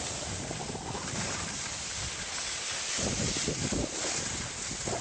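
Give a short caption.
Wind buffeting the microphone of a camera carried down a ski slope, with a steady hiss of skis sliding over snow.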